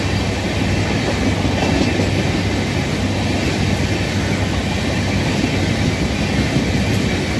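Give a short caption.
LHB passenger coaches of an express train rolling past, a steady, unbroken noise of wheels running on the rails.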